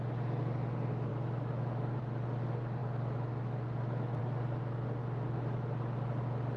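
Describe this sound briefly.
Portacool portable evaporative cooler's fan running.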